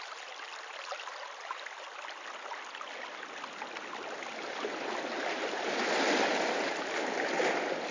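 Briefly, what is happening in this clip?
Trickling, bubbling water.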